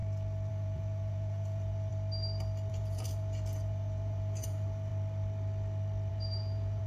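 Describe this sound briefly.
Steady electrical hum with a constant mid-pitched tone, like bench equipment running.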